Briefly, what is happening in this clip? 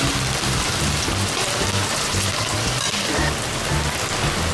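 Chopped onions, ginger, garlic, curry leaves and green chillies sizzling steadily in hot coconut oil in a metal kadai.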